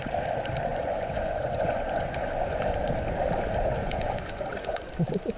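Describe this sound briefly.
Underwater sound around a submerged camera over a coral reef: a steady hiss scattered with sharp clicks and crackles.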